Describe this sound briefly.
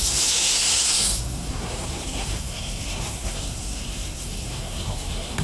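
Garden hose spray nozzle rinsing a car's wheel, tyre and wheel well.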